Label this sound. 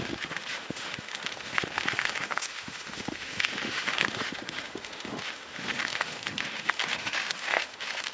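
bicycle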